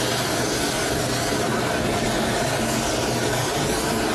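Gas welding torch flame hissing steadily as it heats a metal pipe, over a faint low hum.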